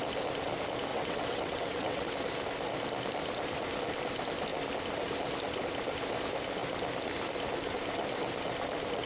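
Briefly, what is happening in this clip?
Small homemade Stirling engine with a disc flywheel running, making a rapid, steady mechanical clatter.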